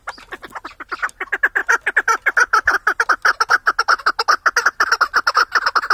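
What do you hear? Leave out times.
Chukar partridge calling in long runs of rapid, repeated clucking notes.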